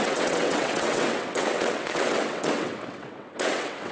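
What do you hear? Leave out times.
Twelve Thor Lucifer 16-shot firework cakes fired together: golden-tail shots whistling up and ending in bangs, in a dense continuous barrage.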